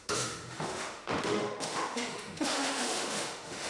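Metal wire-grid climbing panel rattling and thudding against the plywood behind it as a capuchin monkey climbs and swings on it, in three loud bursts about a second apart.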